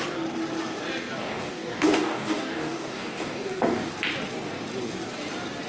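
Pool balls being struck and knocking together: a sharp knock about two seconds in, the loudest sound, then a few more clacks about two seconds later, over a murmur of voices in a large room.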